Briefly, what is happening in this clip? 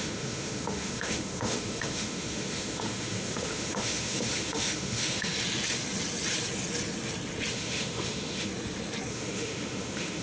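Chopped bacon frying in a wok with a steady sizzle.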